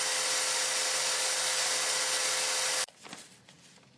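Angle grinder fitted with a sanding disc running at full speed, a steady motor whine. About three seconds in it cuts off abruptly, leaving only faint, irregular scraping.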